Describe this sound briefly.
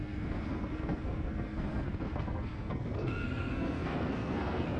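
Wind buffeting the microphone of a helmet-mounted GoPro on a moving motorcycle.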